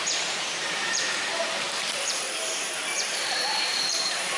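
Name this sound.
bird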